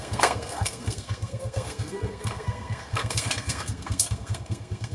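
Plastic plant pots clicking and scraping as they are handled and pressed together, a few sharp knocks about half a second in and again around three to four seconds in. Under it runs a low pulsing hum, about eight beats a second.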